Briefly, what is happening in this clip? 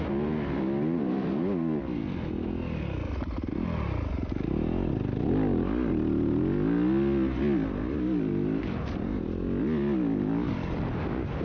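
Dirt bike engine being ridden.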